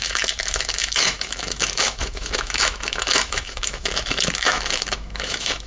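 Wrapper of a 1990/91 Pro Set football card pack torn open and crinkled by hand: a run of irregular crackles with a few louder rips.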